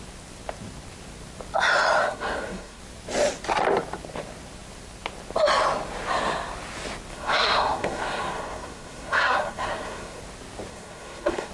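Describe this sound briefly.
A woman's distressed breathing.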